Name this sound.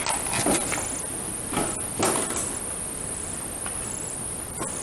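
click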